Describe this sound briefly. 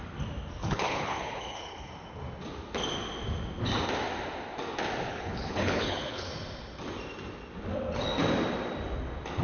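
A squash rally: the ball is struck by rackets and thuds off the court walls in a quick run of sharp impacts. Short high squeaks of shoes on the wooden court floor come in between the hits.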